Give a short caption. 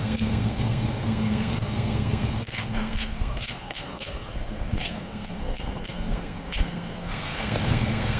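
A nail file scraping across the tips of natural fingernails in short, quick strokes, in several separate runs with pauses between them. The filing is squaring off the nail tips.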